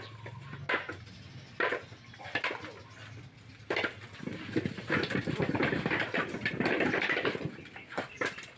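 Husked coconuts knocking against one another as they are tossed into woven baskets, single hard knocks at first. They run together into a dense clatter of many knocks for a few seconds after the middle.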